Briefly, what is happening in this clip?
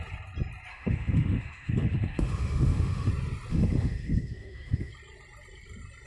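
John Deere 5050D tractor's three-cylinder diesel engine working under load as it drags a land leveller through loose sand.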